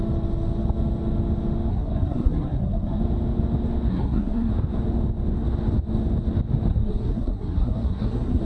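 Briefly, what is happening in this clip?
Motorcycle engine running at a steady cruise under heavy wind rumble, its note creeping slightly higher as the bike gains a little speed.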